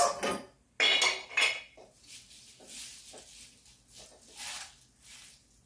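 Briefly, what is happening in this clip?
Light bulbs being unscrewed from a ceiling fixture's sockets and handled in its glass dome, glass clinking against glass in a quick run of clinks and scrapes.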